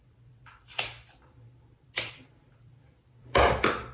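Scissors cutting: three short, sharp snips a little over a second apart. The last snip is the loudest and carries a dull thump.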